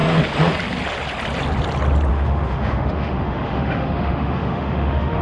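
Two short honk-like calls in quick succession, then a steady noise with a low rumble.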